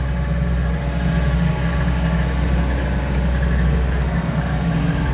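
SANY SY80U mini excavator's diesel engine running steadily while the machine swings.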